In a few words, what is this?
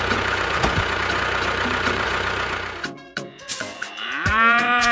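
engine and animals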